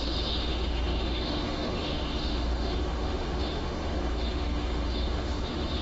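Birds chirping repeatedly in short high notes, over a steady low rumble of outdoor background noise.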